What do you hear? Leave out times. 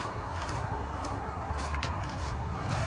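Steady footsteps on dirt and gravel over a constant hum of freeway traffic.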